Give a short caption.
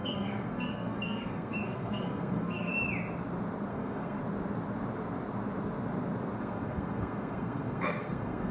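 African grey parrot whistling.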